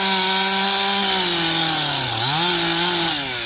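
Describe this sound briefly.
Chainsaw carving into a block of wood, running at high revs through each cut. Between cuts it drops back toward idle and revs up again, about half a dozen times.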